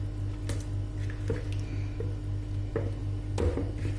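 A hand squelching and rubbing pieces of sheep's neck meat in a watery spice marinade in a plastic bowl, with several soft knocks, over a steady low hum.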